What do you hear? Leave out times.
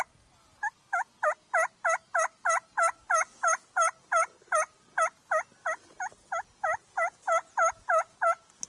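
Turkey call worked by a hunter.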